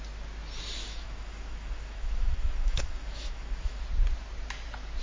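Computer mouse clicking: two sharp clicks, one at the very start and one about three seconds in, with a few fainter ticks after it, over a steady low hum.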